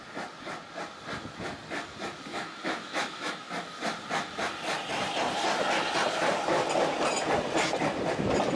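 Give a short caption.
Steam hissing around a 0-6-0 saddle tank steam locomotive as it stands ready to start.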